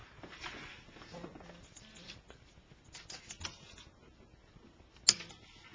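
A cat's claws and paws scrabbling and tapping against a painted wooden door as it jumps and swats, with one sharp knock near the end.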